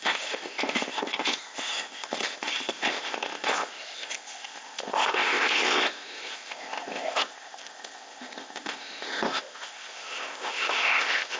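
Handling things in a small wooden cupboard: scattered clicks, knocks and plastic rustling, a denser rustle for about a second around five seconds in, and one sharp wooden knock about nine seconds in.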